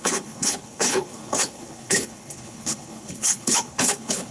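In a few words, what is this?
kitchen knife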